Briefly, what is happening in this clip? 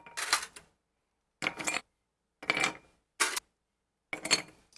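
Ice cubes clinking against a glass and liquid being poured over them, in a string of separate clinks and short knocks.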